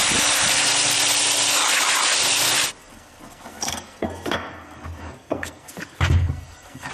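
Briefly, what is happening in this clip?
Tool work as parts are taken off a rotor blade. First comes a run of quick rhythmic strokes.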